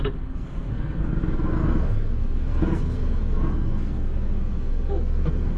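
Mercedes-Benz Unimog's diesel engine running steadily, heard inside the cab, holding the truck back on a steep descent with engine braking, with a few short knocks and rattles.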